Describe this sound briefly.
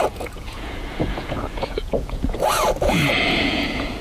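Small spinning reel being cranked while fighting a hooked blackfin tuna on light tackle, with an uneven rasping whir of gears and line.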